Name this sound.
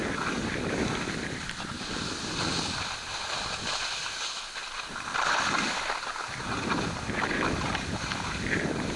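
snow sliding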